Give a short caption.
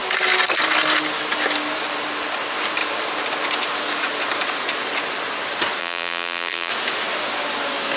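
A wooden stick rapping rapidly against a sprue pin set in rammed foundry sand, loosening it in the mould so it can be drawn. A few scattered knocks come first.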